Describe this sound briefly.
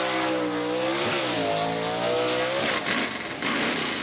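A 1957 Chevrolet station wagon drag car accelerating hard down the strip, its engine revving up through the gears with two quick shifts.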